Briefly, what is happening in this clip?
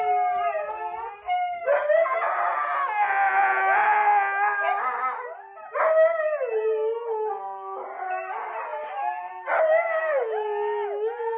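Three huskies howling together, their voices overlapping and gliding up and down in pitch almost without pause.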